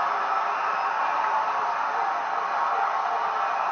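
Steady low hiss of room and microphone noise with no voices and no distinct events.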